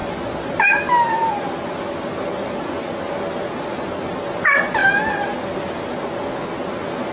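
Grey tabby cat meowing twice, about four seconds apart; each meow is short, starts sharply and falls in pitch at the end.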